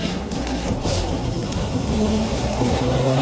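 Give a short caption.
City street traffic heard from a moving bicycle, a steady low rumble.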